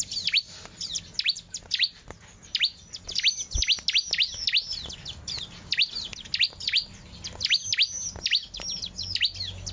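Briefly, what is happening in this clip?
A bar-winged prinia (ciblek) calling without pause.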